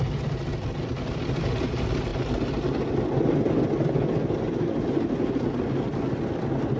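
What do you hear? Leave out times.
Automatic car wash spraying water onto the car, heard from inside the cabin as a steady rushing noise over a low hum.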